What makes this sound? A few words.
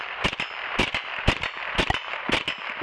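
rifle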